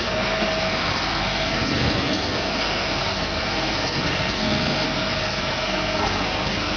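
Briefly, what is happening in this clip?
Automatic eye-drop filling machine running: a steady mechanical noise with one constant tone held through it.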